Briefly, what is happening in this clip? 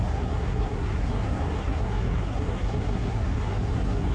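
Diesel truck engine running steadily, heard from inside the cab, with the revs held up while its air compressor builds brake air pressure from 85 toward 100 PSI in an air brake build-up test.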